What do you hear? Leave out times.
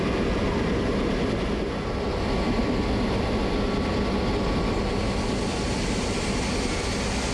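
UH-60L Black Hawk's twin T700 turboshaft engines and main rotor heard from inside the cockpit.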